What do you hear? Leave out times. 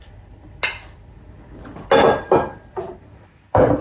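Dishes clattering as broth is served: a ladle scooping from a stainless steel pot and tipping into a glass bowl, with a few light clinks.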